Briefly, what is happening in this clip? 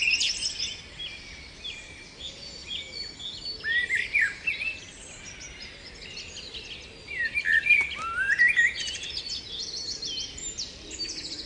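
Several songbirds singing over one another.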